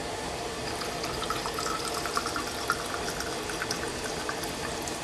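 Denatured alcohol poured in a thin stream from a metal can's spout into a plastic bottle already part-filled with liquid: a quiet, steady trickle.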